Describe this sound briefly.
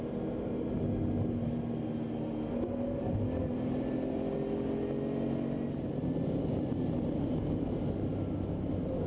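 Air-cooled Porsche 911 flat-six engine pulling hard under load at track speed, its pitch climbing in long runs.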